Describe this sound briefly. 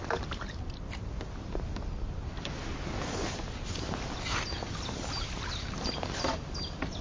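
A hooked fish splashing and thrashing at the water's surface as it is played in to the bank.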